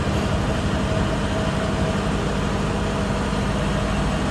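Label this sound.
washing machine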